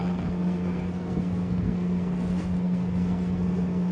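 A steady machine hum: a constant low drone over an even rushing noise.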